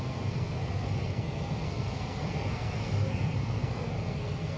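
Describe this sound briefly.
Steady running noise heard inside a Kawasaki–CRRC Qingdao Sifang CT251 metro car moving along the line: a heavy low rumble of wheels on rail with a hiss over it.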